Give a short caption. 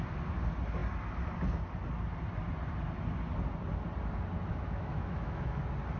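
Interior ride noise of a NABI 42-BRT transit bus at freeway speed: its Cummins Westport ISL G natural-gas engine and Allison B400R automatic transmission running steadily under a heavy, even road and tyre noise.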